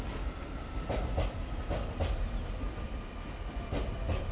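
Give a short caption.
Electric passenger train running past close by.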